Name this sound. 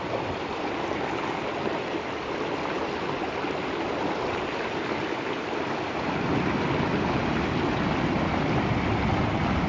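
stream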